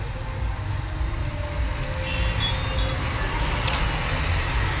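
Small metal gearbox parts clinking and jingling a few times near the middle as they are handled in their plastic wrapping, over a steady low rumble of machinery.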